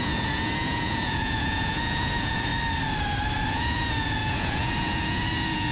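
Small FPV cinewhoop drone's motors and propellers whining at a steady high pitch that wavers slightly, over a low rushing noise.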